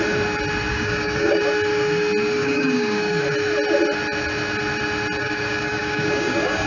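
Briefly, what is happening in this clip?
DIY 5-axis CNC router cutting XPS foam: the spindle keeps up a steady high whine and hiss, while the axis motors make repeated whines that rise and fall in pitch as the head moves and tilts over the part.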